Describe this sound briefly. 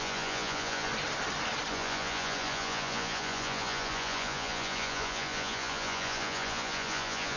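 Steady rainfall: an even, unbroken hiss of rain.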